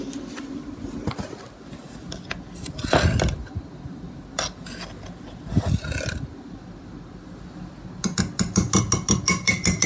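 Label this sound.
spoon and mug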